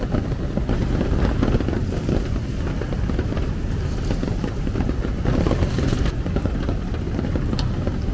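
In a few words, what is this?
rain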